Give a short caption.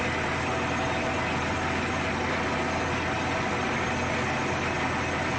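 Watertec 9000 water-well drilling rig running steadily under load, its drill rod turning in the borehole while wet rock cuttings shower out around it.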